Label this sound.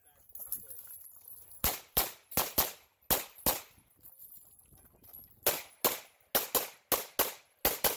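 pistol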